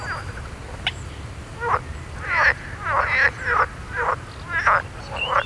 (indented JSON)
{
  "title": "Odervorland Groß Neuendorf-Lebus, Deutschland - pond, frogs",
  "date": "2015-05-31 18:35:00",
  "description": "pond near village Groß-Neuendorf, early evening frog concert\n(Sony PCM D50, DPA4060)",
  "latitude": "52.71",
  "longitude": "14.41",
  "altitude": "9",
  "timezone": "Europe/Berlin"
}